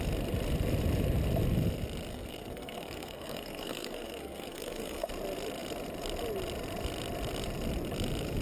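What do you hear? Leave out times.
Rumble of a Libre Vmax kite buggy's wide balloon tyres rolling fast over firm beach sand, mixed with wind buffeting the microphone, rising and falling in strength.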